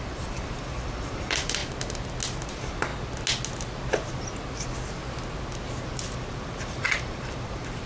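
Scattered small, sharp plastic clicks and crackles from a small glitter glue tube being handled and squeezed over slime, louder around one and three seconds in.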